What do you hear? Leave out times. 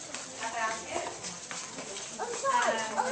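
Indistinct chatter of several voices talking over one another.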